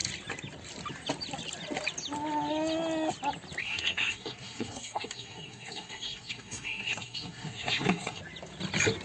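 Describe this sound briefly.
Young lavender Cochin chickens clucking and peeping as they feed, with low clucks and higher rising peeps scattered through, and short clicks of beaks pecking at feed in a bowl.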